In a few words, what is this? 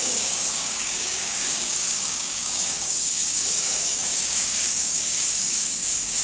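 water spray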